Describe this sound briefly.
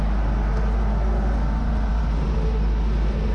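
UTB Universal 650 tractor's four-cylinder diesel engine running steadily, heard from inside the cab while pulling a corn picker.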